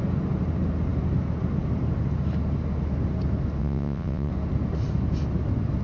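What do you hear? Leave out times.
Steady low road and engine rumble of a car driving, heard from inside the cabin.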